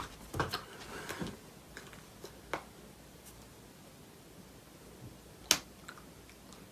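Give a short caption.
Hands slapping, clapping and brushing together while signing: scattered sharp slaps and clicks.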